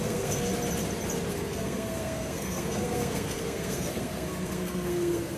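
Volvo B7LA bus's diesel engine and ZF automatic gearbox heard from inside the saloon: a steady low rumble under a whine that slowly falls in pitch, steps back up about two and a half seconds in, then falls again.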